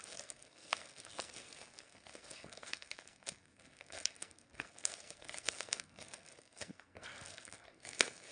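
Plastic wrapping and packing tape crinkling and tearing as taped-down layers of plastic are pulled off a package by hand, in a run of irregular crackles that grows louder near the end.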